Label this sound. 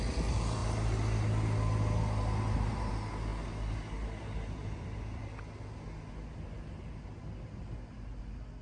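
train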